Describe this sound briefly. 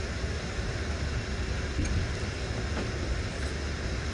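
Steady low rumble of an idling car, heard from inside the cabin.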